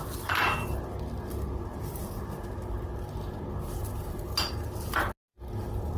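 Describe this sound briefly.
Small glass bowls clinking against a plate as spices are tipped out of them.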